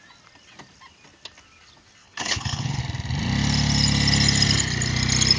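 A small motor scooter engine starts suddenly about two seconds in, after a few faint clicks. It revs up for a second or so, then settles to a steadier, lower running level near the end.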